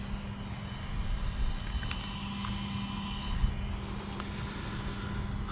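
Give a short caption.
Low, steady rumble of road traffic.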